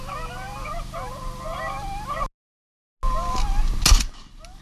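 Many birds calling at once in overlapping, wavering, honking calls. The calls break off abruptly, resume, and are cut by a single loud shotgun shot about four seconds in.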